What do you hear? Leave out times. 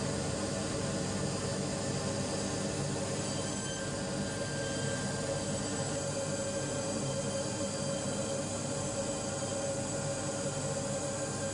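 CNC milling machine spindle cutting an insole blank, running steadily with its dust extraction: a constant whine of several steady tones over a rushing noise, with no let-up.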